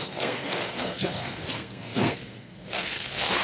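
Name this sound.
plastic bag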